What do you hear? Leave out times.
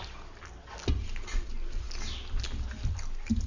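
Wet eating sounds of someone eating rice and fish curry by hand: chewing and lip-smacking, mixed with the squish of curry-soaked rice being worked by the fingers and fingers scraping a steel plate. Irregular short clicks and smacks sound throughout over a steady low hum.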